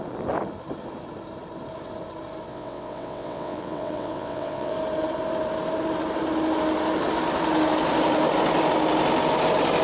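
Niva SK-5 combine harvester running as it cuts wheat, a steady machine hum that grows louder as it approaches and passes close.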